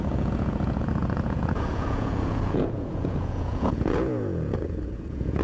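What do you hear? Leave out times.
Motorcycle engine running under way.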